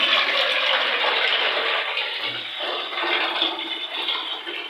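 Tap water running into a pan as it fills, loudest for the first couple of seconds and then easing off.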